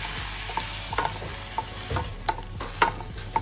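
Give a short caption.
Chopped onions and tomatoes sizzling in oil in a stainless steel pan.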